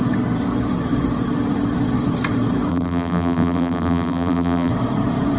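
A small electric motor drives a paddle stirrer with a steady hum. A faint higher whine joins about three seconds in as the motor speed is slowly raised. A single light click comes about two seconds in.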